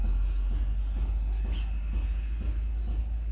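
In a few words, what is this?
bird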